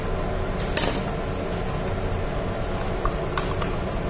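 Steady background hum from a fan, with a sharp plastic crackle about a second in and two short clicks near the end as a plastic yogurt cup is squeezed over the salad bowl.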